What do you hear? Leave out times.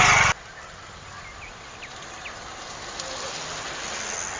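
Outdoor road noise while riding with the bicycles, with wind on the microphone.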